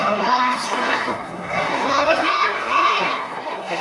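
Several young children's high-pitched voices, overlapping and continuous.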